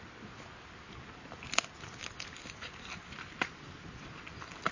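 Lionesses feeding on a carcass, chewing and crunching bone, heard as scattered sharp cracks at an irregular pace. The loudest crack comes a little under two seconds in.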